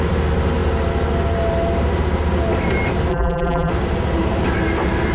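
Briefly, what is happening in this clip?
A Bobcat mini-excavator's diesel engine runs steadily as the machine digs, with a pitched tone that comes and goes as the boom and tiltrotator attachment work.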